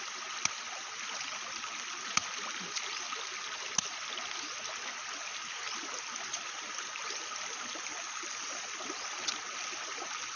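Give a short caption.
Steady rush of running water with scattered sharp clicks and crunches as a fruit is peeled and bitten into.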